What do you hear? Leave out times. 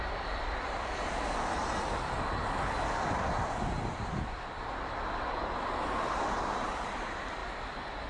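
Airbus A300-600 freighter's two Pratt & Whitney PW4158 turbofans at takeoff power on the takeoff roll: a steady roar with a thin high whine.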